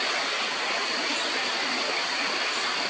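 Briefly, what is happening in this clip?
Stream water rushing steadily.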